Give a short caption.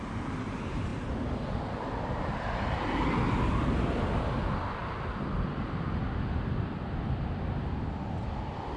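Road traffic on a seaside avenue: cars passing one after another, swelling and fading as each goes by.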